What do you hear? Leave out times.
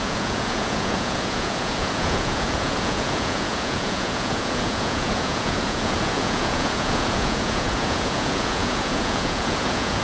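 Steady, loud rush of wind buffeting the microphone of a small camera carried aloft in flight, an even hiss with no distinct tone or beat.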